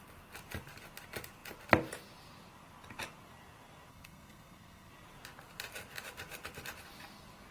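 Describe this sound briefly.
A bench chisel chopping and paring a shallow hinge mortise into the edge of a birch board by hand: scattered sharp taps and short scraping shaves of wood, with quiet gaps between.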